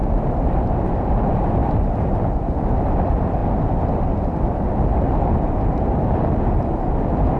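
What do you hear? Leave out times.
Steady rushing noise of wind buffeting the microphone of a bicycle-mounted camera, mixed with tyre rumble as the bike rolls along the trail.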